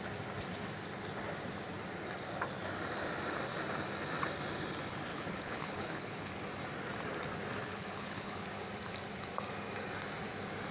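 Chopped onions sizzling in hot oil in a karahi, a steady frying hiss, with a few light knocks of a wooden spatula as they are stirred. The onions are frying to the point of browning.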